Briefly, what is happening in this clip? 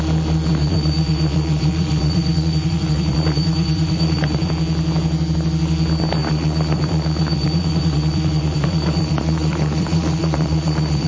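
HMF U580 quadcopter's Gartt 3508 brushless motors and propellers running steadily in flight, as heard by the camera mounted on the quad: a loud, even hum with a thin high whine above it.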